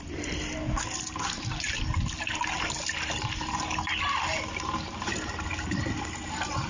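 Water pouring from a plastic bucket into the narrow neck of a plastic water jug, splashing irregularly as the jug fills.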